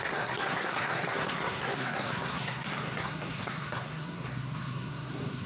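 A crowd applauding, the clapping thinning and dying away about three and a half seconds in. A steady low hum runs underneath.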